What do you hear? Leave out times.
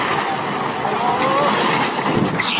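Heavy tanker truck rolling over in a crash.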